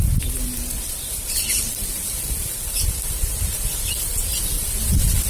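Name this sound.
songbird flock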